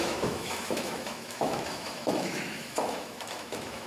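Heavy footsteps on a stage floor, about seven loud steps at roughly half-second to 0.7-second gaps, each with a short echo in the hall.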